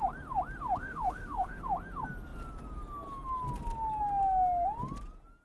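Emergency-vehicle siren in fast yelp mode, sweeping up and down about three times a second. About two seconds in it switches to one long, slowly falling tone, which turns briefly upward before fading out near the end. A low noisy rumble runs underneath.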